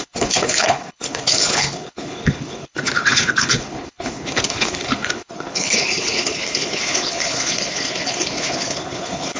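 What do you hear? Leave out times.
Household items and packaging being handled and set down while restocking.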